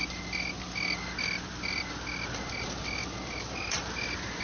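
Cricket chirping steadily, evenly spaced chirps about two a second, with one sharp click near the end.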